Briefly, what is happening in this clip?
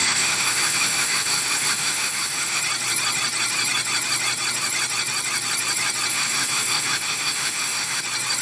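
Metal lathe turning the face of a large steel clutch hub.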